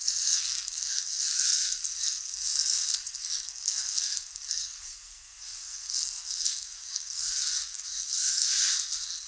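Hands massaging oiled skin at the back of the neck and hairline: a faint soft rubbing and hair rustle that swells and fades with each stroke, about once a second.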